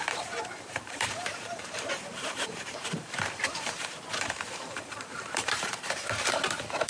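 Scissors snipping the plastic ties that hold doll clothes to a cardboard insert: a few sharp snips, one about a second in and two near the end, with faint handling rustle between.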